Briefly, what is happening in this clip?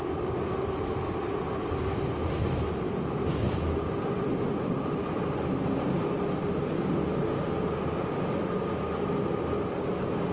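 Kharkiv metro train accelerating away from a station, heard from inside the passenger car.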